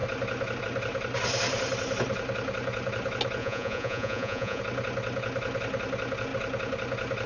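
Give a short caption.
Unic 75 PC 4x4 fire truck's engine idling steadily.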